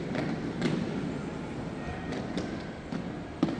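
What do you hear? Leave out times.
Roller skate wheels rumbling across a rink floor.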